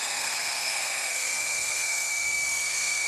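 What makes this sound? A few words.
miter saw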